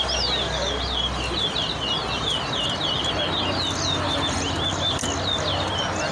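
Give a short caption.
Towa-towa seed finch singing in a whistling contest: a fast, unbroken stream of short, looping chirped notes with hardly a pause.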